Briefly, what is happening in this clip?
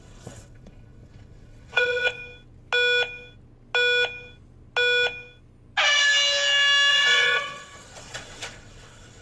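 Laptrax phone app's race-start countdown.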